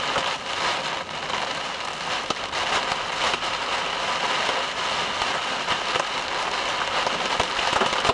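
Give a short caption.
Cloudburst rain pelting the car's roof and windscreen, heard from inside the cabin: a loud, dense patter of countless small impacts that keeps up without a break.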